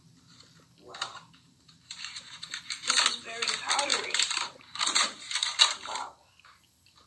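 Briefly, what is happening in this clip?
Cardboard cornflour box and its inner paper bag being pulled open and handled, with irregular crinkling and rustling.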